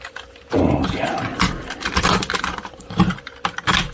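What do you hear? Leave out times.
Hard plastic parts of a vintage Shogun Megazord toy clicking and clacking as its zord pieces are fitted together by hand.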